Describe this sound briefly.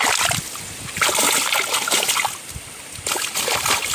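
A hooked traíra (wolf fish) thrashing and splashing in shallow water while it is fought on a pole.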